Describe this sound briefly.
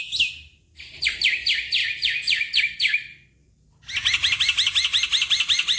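Black-winged myna (jalak putih) singing.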